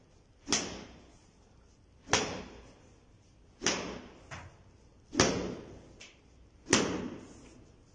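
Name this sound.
strikes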